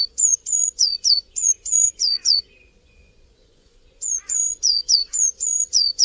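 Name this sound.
songbird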